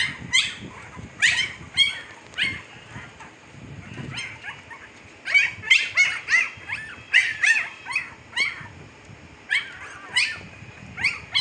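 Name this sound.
puppy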